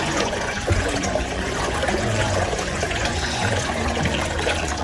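Water trickling and running steadily into a foot-washing basin.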